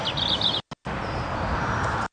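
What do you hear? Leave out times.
A small bird's short trill of rapid high notes, falling slightly in pitch, over a steady rushing background of traffic on a wet road.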